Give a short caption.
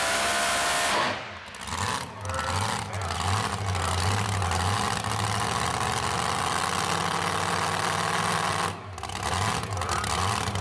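The supercharged engine of a modified two-wheel-drive pulling truck revs up and runs at full throttle under load as the truck pulls the sled.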